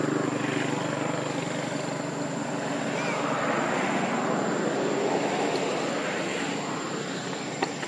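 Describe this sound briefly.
Outdoor ambience with background voices and a steady high-pitched whine.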